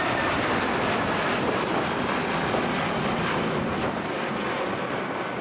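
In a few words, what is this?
airliner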